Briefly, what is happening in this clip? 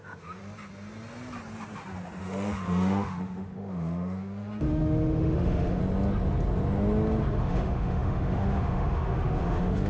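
Nissan Silvia S15 drift car's engine heard from inside the cabin, the revs rising and falling over and over as it is drifted.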